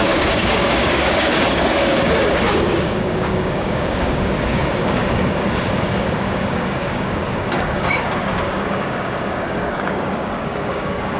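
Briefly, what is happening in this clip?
Freight train rolling past: a steady heavy rumble of wheels on rail with clickety-clack and a thin squeal of wheel flanges.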